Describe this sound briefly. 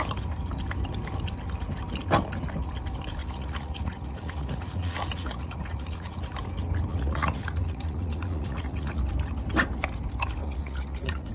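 A thin stream of water trickling from an outdoor tap while a French bulldog laps at it.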